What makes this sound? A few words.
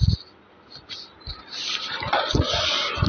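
mortar and pestle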